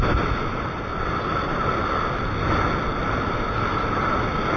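Small waves breaking and washing up a sandy beach, faint and steady. A couple of brief low thumps just after the start.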